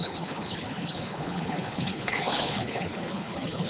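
Outdoor lakeside background with small birds chirping in short, high rising and falling calls. About halfway through there is a brief rustling hiss as the wet nylon gill net is handled.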